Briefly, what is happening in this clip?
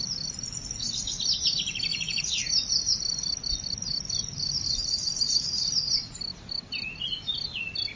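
Crickets trill steadily in a fast, even high pulse.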